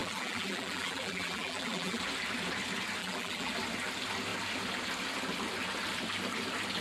Heinerscheid, Luxemburg - Kalborn, Kalborn Mill, fish basin
An der Kalborner Mühle in einem alten Gebäudeteil der historischen Mühle, der als Standort für die zur Muschelverbreitung benötigten Fischbecken genutzt wird.
Inside an old building part of the historical mill, that is now used to place fish basins. The fish are needed to ring back the mussels into the river water.